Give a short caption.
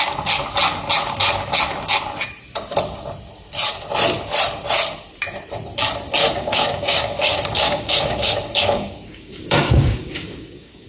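Hand ratchet clicking in quick repeated strokes as the bolts holding a new brake disc to its hub are run in, in several runs with short pauses between them.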